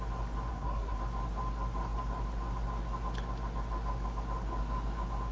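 Steady low background hum with a thin constant whine above it, unchanging throughout: room tone picked up by a webcam microphone.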